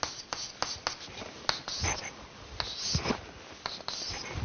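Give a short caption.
Chalk writing on a blackboard: many quick taps and short scratchy strokes, in irregular bursts.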